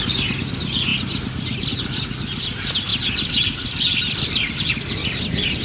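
Small birds chirping rapidly and continuously, over a steady low rumble.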